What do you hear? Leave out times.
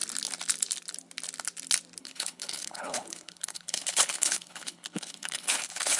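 Clear plastic wrapper of a football trading-card pack crinkling in dense, irregular crackles as it is handled and pulled open by hand, over a faint steady low hum.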